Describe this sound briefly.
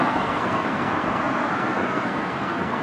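A steady din of distant engines, with no single machine standing out.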